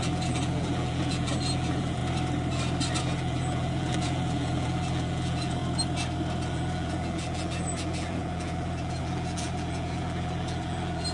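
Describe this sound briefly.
Three-cylinder diesel engine of a 40 hp John Deere tractor running steadily while pulling a tractor-mounted potato planter, with scattered light clicks and rattles.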